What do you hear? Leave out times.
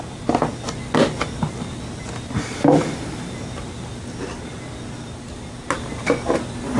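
Plastic food-storage tubs and lids being handled on a wooden table: scattered sharp clicks and knocks as lids are snapped on and tubs are set down.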